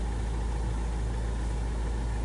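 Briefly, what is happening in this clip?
Car engine idling, heard from inside the cabin as a steady low rumble.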